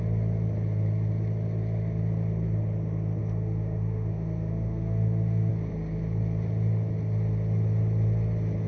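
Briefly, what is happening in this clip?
Small motorboat's engine running steadily, a low even drone while the boat is under way.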